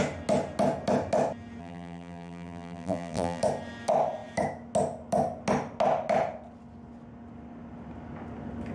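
Small hammer striking a round wooden basket base. A quick run of about five blows at roughly three a second comes first, then a pause, then a longer run of about ten blows, each with a short ring. After the hammering stops, only a low steady hum is left.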